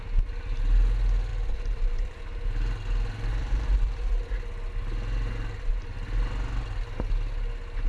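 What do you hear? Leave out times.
Yamaha ATV engine running steadily as the quad rides over a rough dirt trail, under a continuous heavy low rumble.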